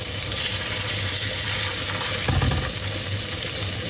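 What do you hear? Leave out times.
Raw fish pieces sizzling in butter in a stainless steel frying pan on a small propane camp stove.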